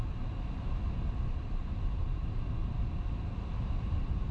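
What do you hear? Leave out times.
Steady low rumble of road and engine noise heard from inside a moving car's cabin.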